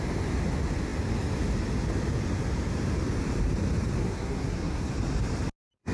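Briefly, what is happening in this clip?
Steady, loud rushing of a muddy flash-flood torrent.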